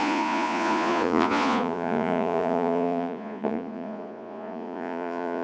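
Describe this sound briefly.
Small hatchback rally cars at full throttle, engines revving hard up through the gears and lifting off between corners, the pitch climbing and dropping back many times as they pass.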